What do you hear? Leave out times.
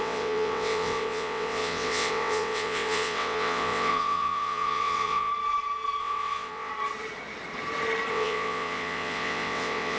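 Freight train of trailer-on-flatcar cars rolling past close by on a tight curve, the wheels squealing in several shrill held tones that come and go over the clatter of wheels on the rails. The squeal is the wheel flanges grinding against the rail on the curve.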